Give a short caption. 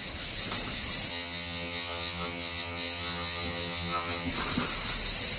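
Steady high-pitched chirring of insects, a continuous even drone with a slight pulse.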